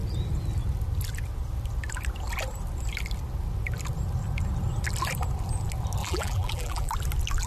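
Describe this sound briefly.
Water splashing and trickling in many short bursts at the lake's edge as a released carp swims off, over a steady low rumble.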